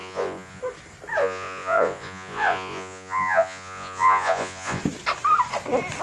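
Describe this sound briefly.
Golden retriever whimpering.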